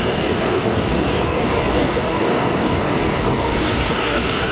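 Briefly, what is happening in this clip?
R179 subway train pulling into the station: a steady rumble of wheels on rail with rhythmic clacks over the rail joints.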